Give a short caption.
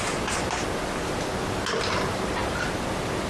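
Scattered light clicks and taps of kitchen utensils being handled at the stove.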